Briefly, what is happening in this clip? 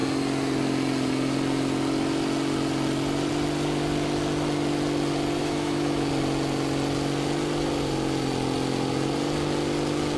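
A farm tractor's diesel engine revving up.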